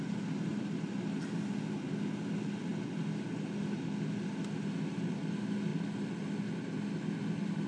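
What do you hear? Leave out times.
Steady low mechanical hum with an even level throughout.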